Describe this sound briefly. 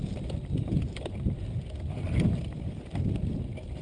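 Mountain bike ridden along a sandy dirt singletrack: tyre and bike noise over the rough ground.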